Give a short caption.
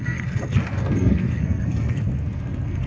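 Road noise and engine rumble of a moving car heard from inside the cabin.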